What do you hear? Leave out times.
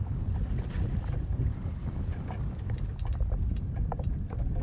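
Wind buffeting the microphone on a small boat at sea, a steady low rumble, with scattered short ticks and small splashes of water over it.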